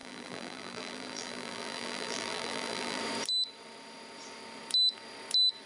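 Portable fridge's LG-badged compressor running with a steady hum that grows louder, then three short high beeps from the fridge's control panel as the compressor speed button is pressed. The hum is quieter after the first beep.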